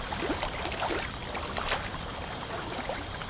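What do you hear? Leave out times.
Ultrasonic dental scaler running against the teeth with its water spray, a steady watery hiss broken by many short, uneven louder scrapes, as it removes hardened tartar (calculus) from the teeth.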